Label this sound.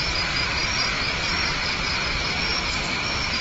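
insects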